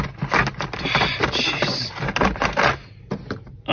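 Carded diecast cars in plastic blister packs being handled and slid over one another on a table: a run of scrapes, rustles and clicks, with one louder clack a little before three seconds in, then a short lull.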